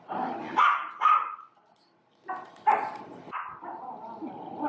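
Chihuahua barking in short, sharp yaps: a few in quick succession, a pause of about a second, then a few more.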